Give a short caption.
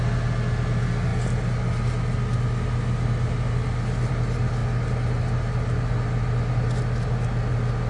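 Steady low mechanical hum of a running motor, with a strong low drone and faint higher tones held even throughout. A few faint scuffs come over it as fingers brush soil over sown seeds.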